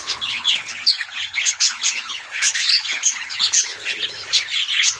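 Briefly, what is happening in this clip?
Budgerigars chattering and squawking, many short high calls overlapping without a break.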